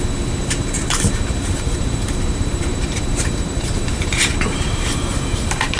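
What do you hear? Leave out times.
A few scattered light clicks and taps over faint room noise.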